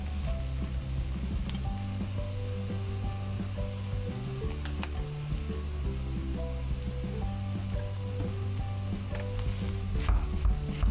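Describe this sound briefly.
Fried rice with ham and vegetables sizzling in an oiled frying pan while it is stir-fried.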